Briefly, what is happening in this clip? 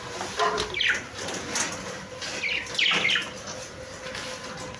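Budgerigars in an aviary giving scattered short chirps that slide up and down, with wings fluttering.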